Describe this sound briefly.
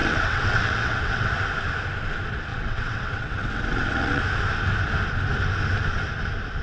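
Enduro dirt bike's engine under way on a gravel track, its pitch climbing and dropping back again and again as the rider accelerates and shifts gears.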